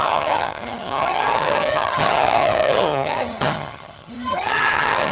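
Wrestling crowd shouting loudly, with long drawn-out yells near the microphone that rise and fall in pitch over the general crowd noise. The noise dips briefly about half a second in and again around three and a half seconds in.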